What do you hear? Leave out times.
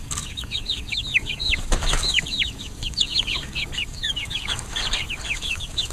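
Young chickens, mostly Barred Rocks, peeping without pause.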